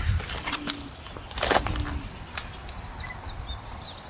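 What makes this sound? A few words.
dove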